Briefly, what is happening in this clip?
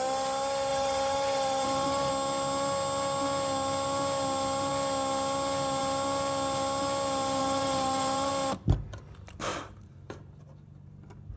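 Electric drill boring slowly through thin metal with a thin bit.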